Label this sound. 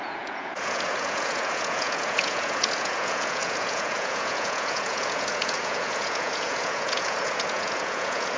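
waterfall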